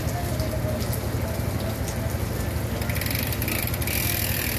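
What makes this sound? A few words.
bicycle freehub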